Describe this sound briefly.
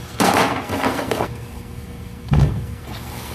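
Hard metal parts being handled and set down.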